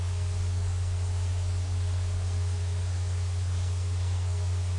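Steady low electrical hum, one unchanging deep tone, with nothing else heard over it.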